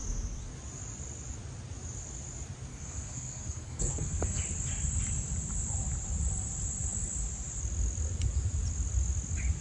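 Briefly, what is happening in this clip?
A steady chorus of insects trilling high-pitched and pulsing.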